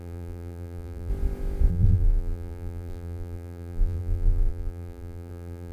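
Steady electrical hum, with soft low rumbling thuds about one and a half seconds in and again about three and a half seconds in as a spatula stirs thick, simmering sheer khurma in a pan.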